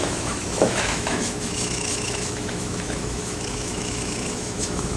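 Tabby cat purring steadily while being stroked on the head, with a couple of brief sounds in the first second.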